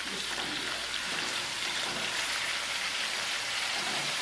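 Whole marinated chicken frying in hot oil in a pot, sizzling with a steady hiss.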